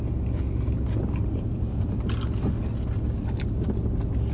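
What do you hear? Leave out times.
A person chewing a mouthful of hot dog with mustard, relish, ketchup and onion, with small wet mouth clicks, over a steady low hum in a car cabin.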